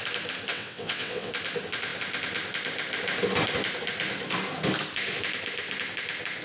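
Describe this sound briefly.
1911 Underwood No. 5 manual typewriter. First come several separate knocks as paper is wound into the platen.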